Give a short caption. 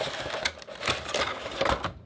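A Funko Pop box being opened by hand: cardboard and clear plastic packaging rustling, crinkling and sliding, broken by sharp clicks and taps. The packaging noise comes in bursts.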